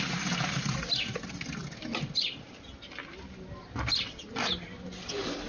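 Short, high bird chirps, each falling in pitch, repeating every second or so, with a few soft knocks between them.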